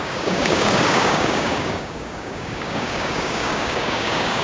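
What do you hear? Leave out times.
Small Baltic Sea waves breaking and washing up a sand beach.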